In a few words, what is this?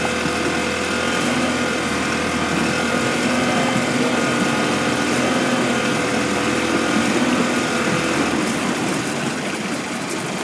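boat engine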